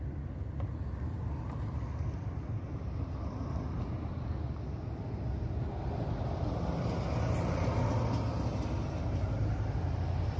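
Highway traffic: a steady low rumble of engines and tyres that swells from about halfway through as a heavy truck comes past close by.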